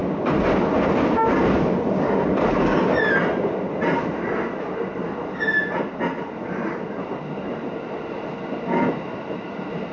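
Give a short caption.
Cabin of a Shinetsu Line electric commuter train running at speed: a steady rumble with irregular clicks from the wheels over rail joints.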